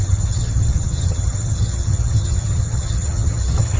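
A steady, high-pitched insect chorus over a low, steady rumble.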